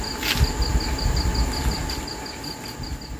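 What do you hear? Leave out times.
Night-time outdoor ambience.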